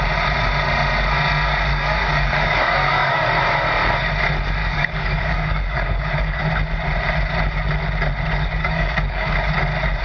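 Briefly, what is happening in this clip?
Sand rail dune buggy's engine running steadily as it drives across the sand, mixed with heavy wind rush over the camera microphone.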